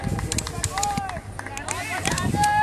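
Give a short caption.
Several voices shouting during play.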